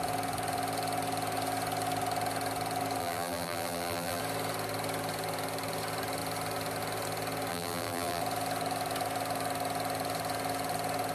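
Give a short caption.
Elmo SC-18 M Super 8 sound projector running, its motor, fan and film-transport mechanism making a steady mechanical whirring hum with its drive belts freshly replaced.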